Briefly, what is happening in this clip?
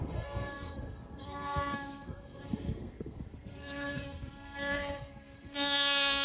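Snowmobile engines revving hard at a high, steady pitch as sleds plough through deep powder.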